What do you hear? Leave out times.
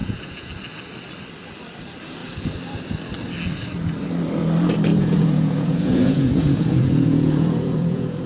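Handheld heat gun blowing hot air steadily over a phone display to soften the screen adhesive.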